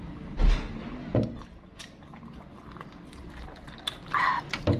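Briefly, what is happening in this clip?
A person drinking from a plastic cup: quiet sips and swallows, with a few soft knocks of the cup.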